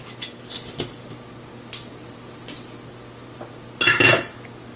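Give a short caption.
A printed circuit board and a soldering iron being handled on a workbench: scattered clicks and light clatters of hard objects set down and picked up.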